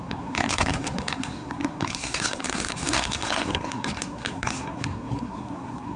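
Plastic turkey bacon package crinkling in irregular bursts as a hand reaches in and pulls out slices, with a longer run of crinkling in the middle.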